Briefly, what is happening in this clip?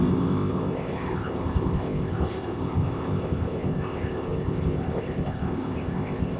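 JR West 223-1000 series electric train running at speed, heard from just behind the driver's cab: a steady, loud rush of wheel-on-rail and running noise.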